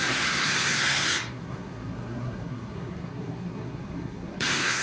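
Polti Cimex Eradicator's nozzle hissing as superheated dry steam is sprayed. The hiss cuts off about one and a half seconds in and starts again suddenly near the end. A low steady hum continues underneath.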